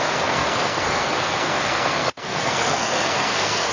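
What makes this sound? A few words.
workshop ambience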